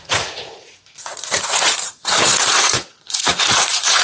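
Aluminium foil crinkling and crackling in gloved hands as a hair-highlight foil packet is opened and folded shut again to add more bleach, in about four rustling stretches.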